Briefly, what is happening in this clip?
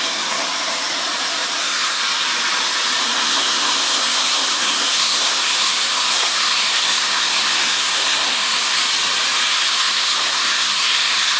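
Steam hissing steadily from a standing NG/G16 Garratt narrow-gauge steam locomotive.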